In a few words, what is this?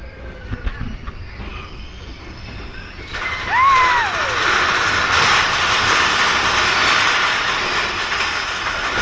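roller coaster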